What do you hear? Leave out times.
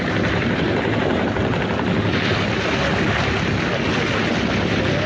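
The boat's Yanmar three-cylinder diesel engine running under way with a rapid, even beat, over water rushing and splashing along the hull.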